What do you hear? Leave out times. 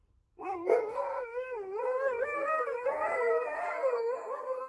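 Two Alaskan malamutes howling together in long, wavering, overlapping howls.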